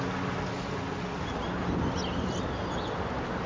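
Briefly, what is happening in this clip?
A boat's engine running steadily with a constant hum, under a rushing wash of water and wind noise.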